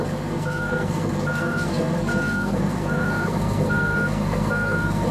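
Komatsu D85EX-15 bulldozer's back-up alarm beeping a steady single tone, about five beeps every four seconds, over the dozer's diesel engine running.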